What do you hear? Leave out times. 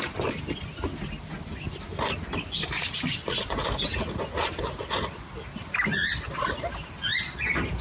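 Quail moving about on a wire-mesh cage floor: scattered light taps and scratches.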